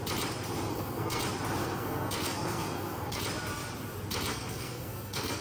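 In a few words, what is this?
bag making machine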